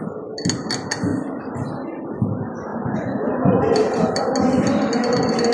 Sound effects > Objects / House appliances
Fingernails clicking an old metallic doorknob with filtered speech and ambience. Recorded on Honor 200 Smart.
metal, filter, touch